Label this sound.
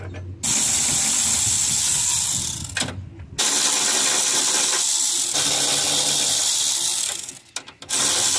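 air ratchet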